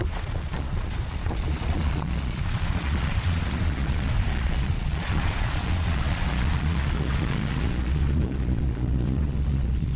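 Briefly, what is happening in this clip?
Wind rushing over the microphone of a mountain bike ride down a forest trail, mixed with tyres rolling over dry leaves and dirt and the bike rattling.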